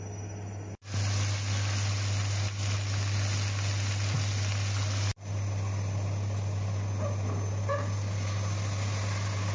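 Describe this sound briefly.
Kitchen range-hood extractor fan running: a steady low hum under an airy rushing hiss, with a few faint light clicks.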